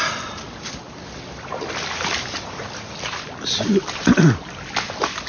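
Footsteps squelching and splashing through waterlogged mud and shallow floodwater, with a brief low voice sound a little past three and a half seconds in.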